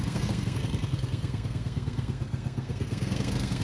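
A motorcycle engine idling steadily with an even, fast firing pulse, having just been started with a portable jump starter.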